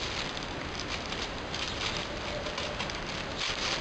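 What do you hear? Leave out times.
Thin plastic carrier bag crinkling and rustling in irregular bursts as a kitten paws and bites at it.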